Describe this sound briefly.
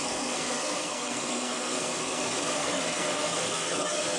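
Bandsaw running and ripping lengthwise through a round log with the bark still on, the blade cutting a flat along its side. The cutting noise is steady.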